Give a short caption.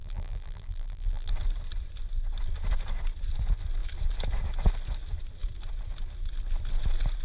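Mountain bike descending a dirt trail at speed: steady wind rumble on the microphone, tyres on dirt, and the bike rattling and clattering over bumps, with many short knocks throughout.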